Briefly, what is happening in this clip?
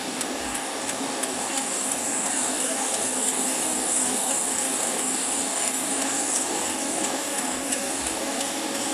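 Vehicle engine running steadily at low speed.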